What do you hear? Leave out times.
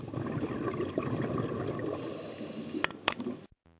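Scuba regulator exhaust bubbles gushing past the underwater camera in several long bursts, one for each exhaled breath, with a muffled underwater hiss between them.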